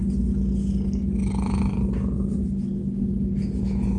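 Santoku kitchen knife cutting through beef short ribs, faint, over a steady low hum.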